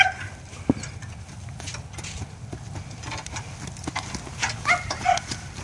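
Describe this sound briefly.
A horse pulling a two-wheeled cart over a dirt arena.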